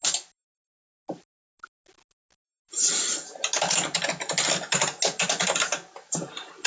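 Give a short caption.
Computer keyboard typing.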